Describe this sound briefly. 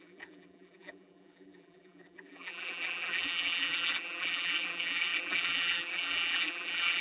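Bowl gouge cutting the inside of a dry maple bowl blank on a wood lathe: a hissing, scraping shaving noise in three long passes. Between the passes only the lathe's faint running hum is left.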